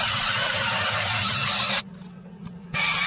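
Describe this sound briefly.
DeWalt 20V cordless drill spinning a wire wheel against fiberglass, a rasping scrub over a steady high motor whine.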